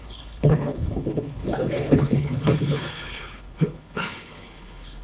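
Chicken wire being handled while its wire ends are fastened around a sculpture's foot: light clicks and rattles, with two sharper clicks about four seconds in.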